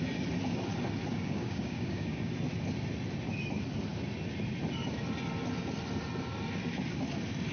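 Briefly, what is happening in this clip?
Indian Railways WDP4D diesel locomotive approaching and passing, its engine giving a deep steady hum.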